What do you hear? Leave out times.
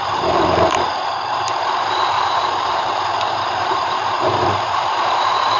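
Car driving up a paved mountain road.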